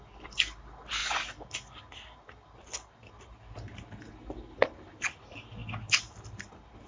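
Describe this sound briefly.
A person eating chicken curry and rice by hand, close-miked: chewing and biting with many sharp, irregular clicks of the mouth and food.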